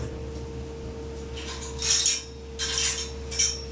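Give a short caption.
Scattered metallic clanks and clinks over a steady low mechanical hum.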